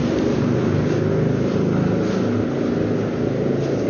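Steady low rumble of passing road traffic, motorbikes and cars, continuous and fairly loud with no clear breaks.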